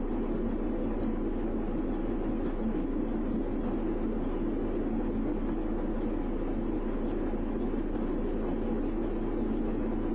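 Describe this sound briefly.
Electric yam pounding machine running, a loud, steady machine noise with a constant low hum that does not change.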